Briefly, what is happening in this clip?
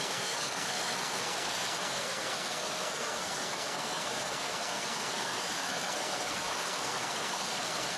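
A Kobashi TX313 drive harrow churning the muddy water of a flooded rice paddy while puddling, a steady rushing and sloshing, with the tractor's engine running underneath.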